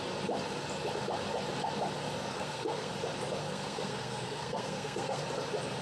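Aquarium aeration bubbling: air bubbles rising through a goldfish tank and breaking at the water surface, in irregular small plops and gurgles over a steady low hum.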